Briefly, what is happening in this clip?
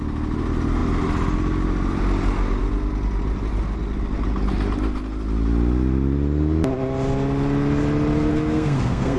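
Kawasaki Z900 inline-four engine under way with wind noise.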